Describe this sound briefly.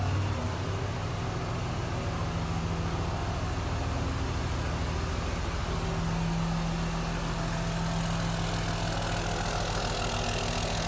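A 2003 Dodge Ram pickup's engine idling steadily.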